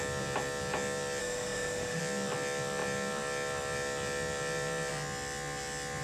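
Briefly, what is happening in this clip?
Electric pet clippers running with a steady hum as they shave a cat's fur.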